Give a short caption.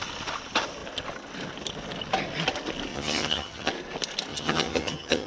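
Specialized Rockhopper hardtail mountain bike ridden over a dirt trail: tyres rolling on the dirt, with the chain and frame rattling and sharp clicks and knocks over bumps throughout.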